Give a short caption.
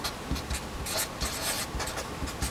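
Felt-tip marker writing on paper: faint, quick scratchy strokes as letters and symbols are written out.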